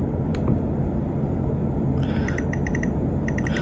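Nest Learning Thermostat clicking softly as its ring is pressed and then turned to change the set temperature: one click, then two quick runs of about five ticks each.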